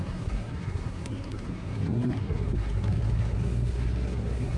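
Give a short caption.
Car heard from inside the cabin while driving on a rain-soaked road: a steady low rumble of engine and tyres on wet pavement, with a few soft thumps.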